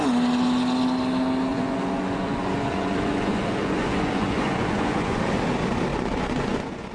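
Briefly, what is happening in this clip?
Infiniti G35 coupe's 3.5-litre V6 at full acceleration, heard from inside the cabin.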